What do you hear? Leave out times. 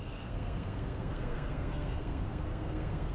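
City traffic ambience.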